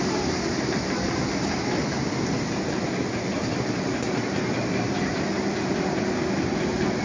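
Log flume water ride: water rushing and pouring steadily down the chutes and cascading into the channel, with the mechanical running of the lift conveyor hauling a log boat up the big slope.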